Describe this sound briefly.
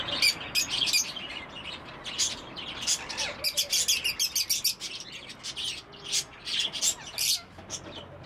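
Many caged parrots in an aviary, cockatiels and rose-ringed parakeets, chirping and calling: a dense, constant overlap of short high chirps.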